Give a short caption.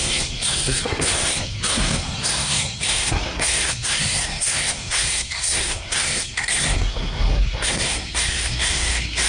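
Aerosol can of Color Coat paint spraying onto a truck's plastic interior door panel.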